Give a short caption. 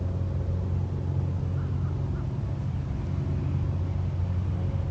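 Steady low hum of an engine running at an unchanging speed.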